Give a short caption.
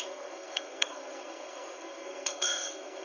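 A spoon and a plastic spatula clicking and scraping against a non-stick frying pan as cream is scraped off and stirred into mushrooms.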